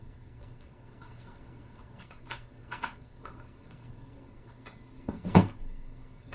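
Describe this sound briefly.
Spells of rustling and crinkling from trading-card packaging and cards being handled, with a few sharp clicks between them.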